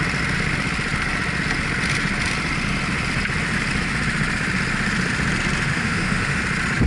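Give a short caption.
Racing kart engine running steadily under way, heard from a helmet-mounted camera as a continuous rushing drone.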